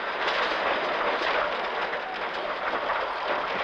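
Rally car at speed, heard from inside the cockpit: steady, loud engine and road noise with frequent small knocks and rattles.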